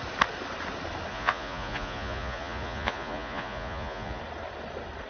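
Steady rush of water flowing over a rocky streambed, with a few sharp clicks or taps cutting through it.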